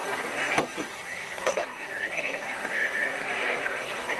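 A steady hissy background with short, high chirping sounds and two sharp knocks, about a second and nearly two seconds in.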